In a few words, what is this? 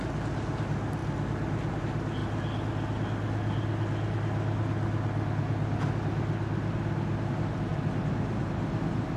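engine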